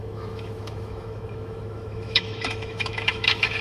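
A skateboard clacking and slapping on pavement several times in quick succession, heard through a phone's speaker over a steady low hum, in the second half.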